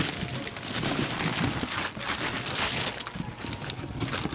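Christmas wrapping paper being torn and rustled off gift boxes, with cardboard box flaps handled, in a run of irregular crackling and ripping noises.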